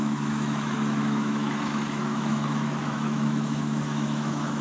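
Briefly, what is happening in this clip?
Eurocopter EC145 rescue helicopter hovering, its rotor and turbines making a loud, steady drone with a constant low hum.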